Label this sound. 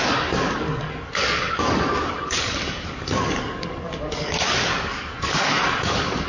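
badminton racket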